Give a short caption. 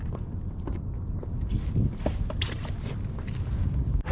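Steady low rumble of wind and water on an open boat, with scattered light clicks and knocks.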